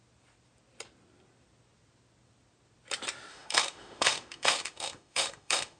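A Ford points distributor being handled and turned on the bench: one faint click about half a second in, then a quick irregular run of about eight sharp mechanical clicks.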